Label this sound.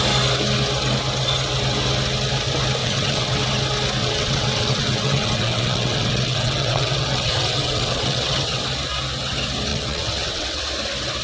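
excavator engine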